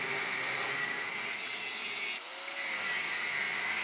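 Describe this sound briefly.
Angle grinder with a cutting disc cutting through a steel plate: a loud, steady whine over dense grinding noise.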